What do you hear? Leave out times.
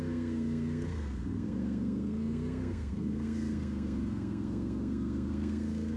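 Can-Am Renegade 1000 ATV's V-twin engine running steadily under throttle, its note dipping and climbing back a few times as the throttle is eased off and reopened.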